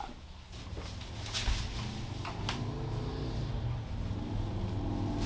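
A low, steady motor-like rumble that slowly grows louder, with a couple of faint knocks in the first half.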